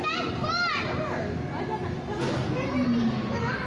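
Children playing and calling out in a large indoor play hall, a steady hubbub of kids' voices, with one child's high-pitched rising and falling calls in the first second.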